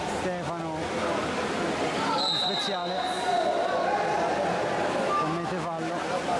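Voices shouting and calling around a water polo pool, with a short high whistle blast about two seconds in.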